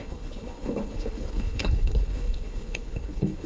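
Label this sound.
goat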